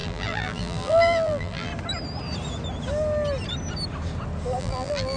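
A flock of gulls calling: several short, arched cries at irregular intervals, the loudest about a second in.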